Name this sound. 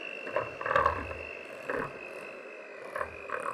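hand mixer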